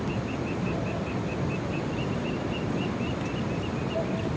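Steady rush of a flowing river, with a bird calling a long run of short, high notes, about five a second.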